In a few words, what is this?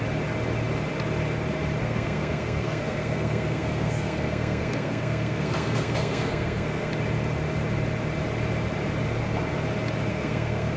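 machinery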